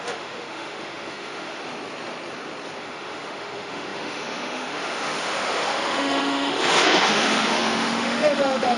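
A vehicle passing on the street. Its tyre and engine noise swells over several seconds to a peak a little past the middle, where a low engine hum comes in, and then stays up. A faint voice is heard near the end.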